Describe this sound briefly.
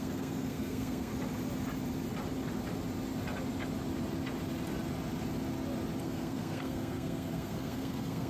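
Heavy truck engine running steadily at a constant speed, a loud, even hum that holds the same pitch throughout.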